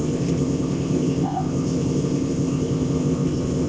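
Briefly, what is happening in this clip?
Steady motor hum of a kitchen range hood's exhaust fan running over the stove, with a few faint clicks of a utensil against the frying pan.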